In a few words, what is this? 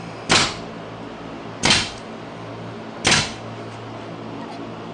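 staple gun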